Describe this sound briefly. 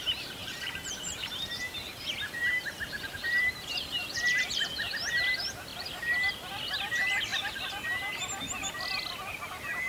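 Many birds chirping and calling at once.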